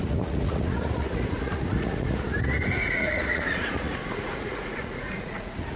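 A horse neighs once, a faint call lasting about a second, beginning a little over two and a half seconds in, over low rumbling noise.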